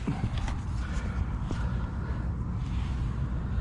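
Low, steady outdoor rumble with a few faint clicks and rustles.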